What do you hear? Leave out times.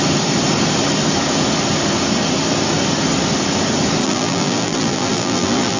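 Wright Eclipse Urban Volvo single-decker bus running at speed, heard from inside the passenger saloon: a steady drone of engine and road noise.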